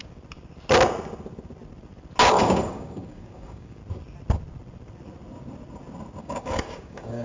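Two loud, sharp knocks on a wooden cutting board about a second and a half apart, the second ringing on briefly, as a kitchen knife and cut avocado are handled on it; a few lighter taps follow.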